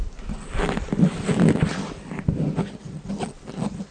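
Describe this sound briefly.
A large paper chart rustling and crinkling as it is handled and folded.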